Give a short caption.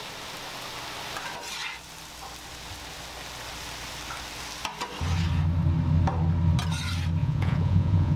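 A large pile of sliced onions sizzling on a flat-top griddle, with the scrape and clack of metal spatulas chopping and turning them.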